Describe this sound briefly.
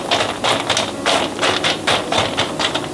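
Chopped pecan pieces being spread by gloved hands across parchment paper on a metal baking sheet.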